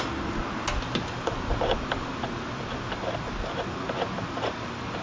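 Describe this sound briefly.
Plastic and metal clicks and knocks of a replacement door mirror on a 2019 Ford Transit being seated against the door.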